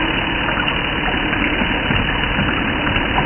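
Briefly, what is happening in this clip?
Small tabletop fountain running: a thin stream of water pouring steadily over the lip of a cup and splashing into a plastic basin below.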